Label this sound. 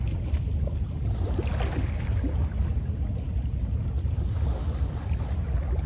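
lake waves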